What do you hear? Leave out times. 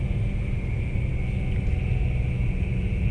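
Car engine running and tyres rumbling on the road, heard from inside the cabin while driving, with a steady high-pitched drone over the low rumble.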